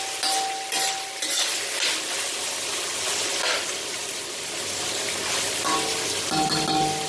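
Chicken wings sizzling as they are sautéed with onion and garlic in a heavy pan on an induction stove. A utensil stirs them and clacks against the pan now and then, with one sharp knock about three and a half seconds in and a quick cluster of knocks near the end.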